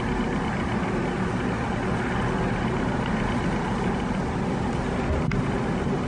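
Steady low background hum and hiss, with a single sharp click about five and a half seconds in and a few faint ticks shortly after.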